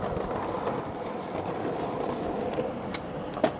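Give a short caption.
Skateboard wheels rolling over concrete, a steady rough rumble.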